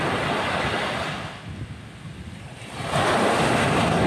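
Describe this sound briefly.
Ocean surf.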